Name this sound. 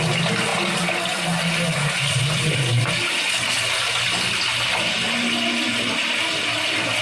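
water tap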